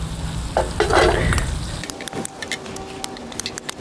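Metal tongs clicking and scraping against a hot frying pan and a metal tray as pan-fried scallops and cherry tomatoes are lifted out, with a light sizzle from the pan. The clicks come thick and fast in the second half.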